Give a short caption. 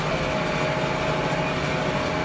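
Tractor engine running steadily under load, heard from inside the cab as it works a field. The drone holds one even pitch.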